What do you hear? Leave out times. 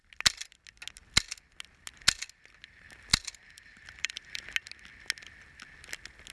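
Irregular crackling and clicking from an action camera being jostled in its housing as the shotgun is swung.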